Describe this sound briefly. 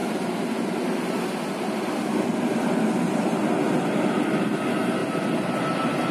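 Airbus A380's four turbofan engines on final approach, a steady jet rumble with a faint falling whine, growing louder as the airliner comes in low and passes overhead.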